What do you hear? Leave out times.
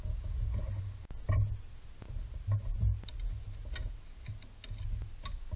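Irregular clicks, taps and knocks of hands and hand tools handling parts in a car's engine bay, over a low rumble.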